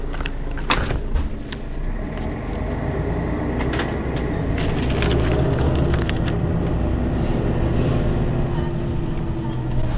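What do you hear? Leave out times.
Mercedes-Benz Citaro city bus's rear-mounted engine idling while the bus stands still.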